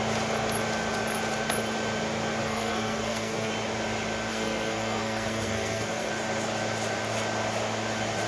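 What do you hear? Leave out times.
A steady mechanical drone, a motor or fan running, with a low hum and a higher whine held throughout that waver slightly in strength.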